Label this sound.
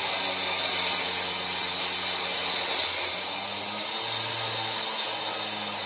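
jackhammer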